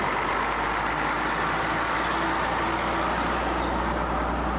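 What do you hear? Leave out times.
Bus engine running steadily as the bus moves off.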